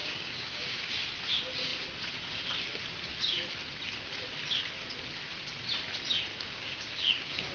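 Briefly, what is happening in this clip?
Steady hiss of rain.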